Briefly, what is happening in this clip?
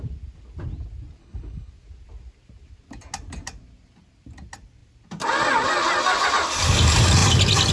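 Carbureted V8 in a 1969 Dodge D200 pickup, on a Carter AFB four-barrel carburetor, being started: quieter irregular clatter first.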